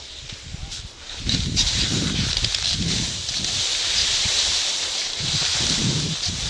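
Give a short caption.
Skis scraping and chattering over hard, icy snow, with wind buffeting the microphone.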